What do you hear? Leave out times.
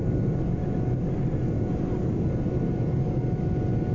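Boeing 777 jet engines at takeoff thrust, heard inside the cabin beside the engine.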